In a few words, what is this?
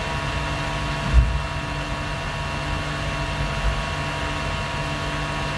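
hum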